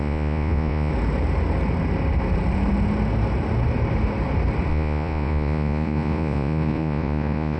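Low, steady rumble of road traffic, with a vehicle engine rising in pitch twice, about a third of the way in and again near the end.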